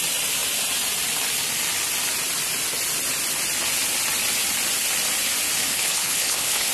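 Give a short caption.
Waterfall heard from just behind its falling curtain of water: a loud, steady rushing hiss of spray and plunging water.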